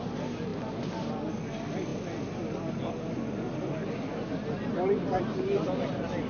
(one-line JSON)
{"title": "Česká, Brno-Brno-střed, Česko - Walk Through a Crowd Of Protesters, Freedom Square (Náměstí Svobody)", "date": "2015-10-28 14:00:00", "description": "Recorded on Zoom H4n, 28.10. 2015.", "latitude": "49.20", "longitude": "16.61", "altitude": "226", "timezone": "Europe/Prague"}